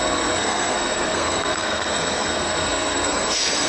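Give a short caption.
Diesel railcar FUC AD 803 idling at a standstill: a steady engine hum with a thin high-pitched whine over it and a few light clicks.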